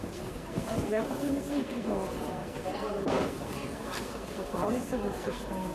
Soundscapes > Urban
Sophia open air market
Sophia open air vegetable market, morning time People, men an women are talking , child, movements. Not many people, Anybody knows what people say?
Bulgaria, field-recording, market, people, Sophia, talking, voices